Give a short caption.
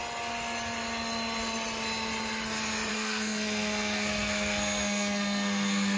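A small homemade steam turbine fed from a 100 psi woodstove boiler.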